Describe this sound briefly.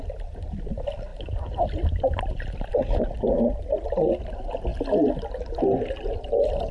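Lake trout burping underwater, letting air out of its swim bladder in short gurgling pops, heard through an underwater camera.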